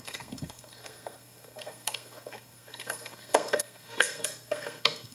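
Steel C-clamp being unscrewed and taken off a glued-up wooden molding: irregular metallic clicks and clinks from the clamp's screw and frame, with louder clanks in the second half.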